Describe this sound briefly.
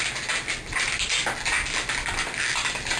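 Small twisted latex balloons rubbing and grating against each other in the hands as the red balloon flower is fixed onto the green balloon leaves: a dense, irregular run of short crackling rubs.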